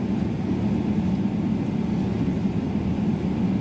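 Steady cabin noise of a Boeing 777-300ER taxiing: a low, even rumble with a steady hum.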